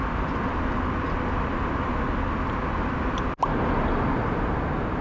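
Steady in-flight cabin noise of a jet airliner, a constant low rushing of engines and airflow. About three and a half seconds in there is a brief dropout and a sharp click.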